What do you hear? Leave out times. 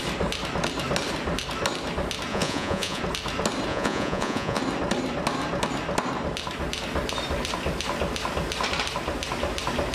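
Power hammer striking a red-hot steel bar in a rapid, even run of blows.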